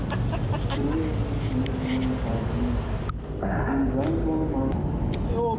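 People's voices talking over a steady low background rumble, with the sound dropping out briefly about three seconds in.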